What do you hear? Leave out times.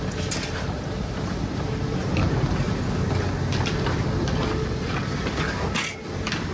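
Doppelmayr detachable six-seat chairlift running: a steady low mechanical hum with a few sharp clacks.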